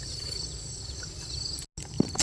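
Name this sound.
digging tool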